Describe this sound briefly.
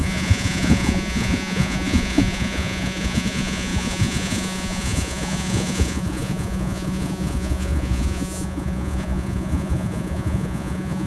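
East Midlands Railway Class 170 Turbostar diesel multiple unit running at speed, heard from inside the carriage: a steady rumble of the underfloor diesel engine and the wheels on the rails.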